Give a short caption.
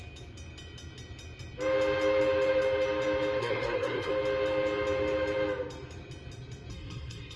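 Air horn of a 1940-built diesel locomotive, a chord of several notes, sounding two long blasts for a grade crossing.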